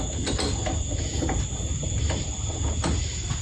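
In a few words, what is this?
tools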